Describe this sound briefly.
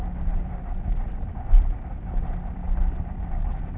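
Handheld camera carried along a corridor: uneven low thumps of footsteps and handling over a steady hum.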